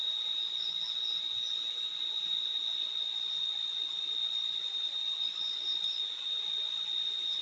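Steady high-pitched trill of crickets, one unbroken tone with a faint hiss behind it.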